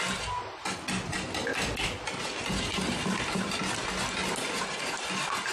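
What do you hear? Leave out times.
Wire whisk beating eggs and sugar in a stainless steel bowl, the wires scraping and clicking against the metal in a quick, even rhythm.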